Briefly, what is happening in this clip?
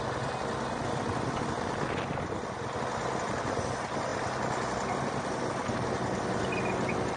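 Heavy tow truck's diesel engine running steadily.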